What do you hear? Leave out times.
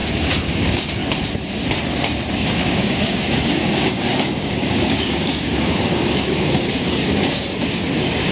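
Freight train of tank wagons rolling past: a steady rumble of wheels on rail with frequent clicks of wheels over the rail joints.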